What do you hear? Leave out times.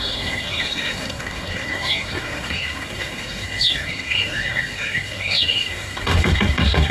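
Stovetop cooking: short high chirps run throughout over a soft background.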